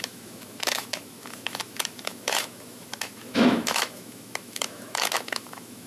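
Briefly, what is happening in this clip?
Plastic 2x2 Rubik's cube being turned by hand, its layers clicking as they snap into place.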